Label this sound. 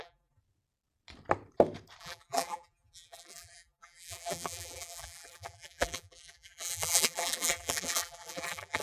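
soap wrapper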